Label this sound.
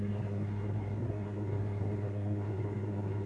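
hum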